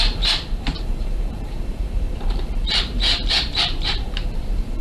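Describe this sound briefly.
Cordless drill driving screws down into a wooden banjo rim in many short bursts, one after another, tightening the screws until the rim closes fully on the head.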